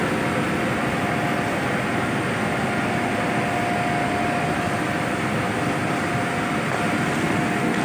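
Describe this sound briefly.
Steady drone of shipboard machinery, an even roar with a constant hum tone running through it, and a couple of faint clicks late on.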